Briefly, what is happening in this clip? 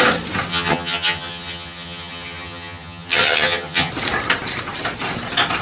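Screwdriver working the two small screws out of a steel PC case's internal speaker mount.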